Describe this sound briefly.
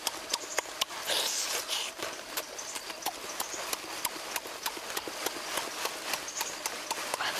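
Close wet chewing, lip-smacking and slurping of someone eating cooked octopus by hand.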